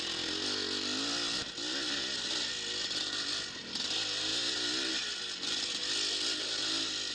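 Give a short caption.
Twinshock motocross bike engine revving hard on a dirt track, pitch climbing and falling again and again through throttle and gear changes.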